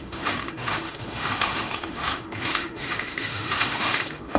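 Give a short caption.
A spatula stirring a panful of chopped nuts and pumpkin seeds in a frying pan as they roast: a continuous, irregular scraping and rattling of nuts against the pan.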